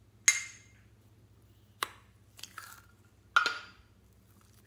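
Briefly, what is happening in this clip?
Sharp clicks, snaps and crinkles of small plastic containers being opened and handled over a tray of slime.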